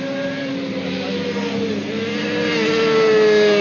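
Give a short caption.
Sport motorcycles lapping a race track, several engines revving high at once.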